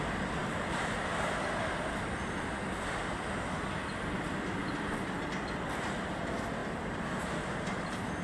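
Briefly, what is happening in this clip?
Steady, even mechanical noise with no clear rhythm.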